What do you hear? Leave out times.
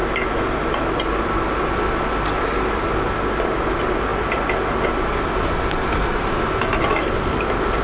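Gujiyas sizzling in hot ghee in a nonstick pan while a metal slotted spatula clinks and scrapes against the pan, lifting them out and dropping them into sugar syrup.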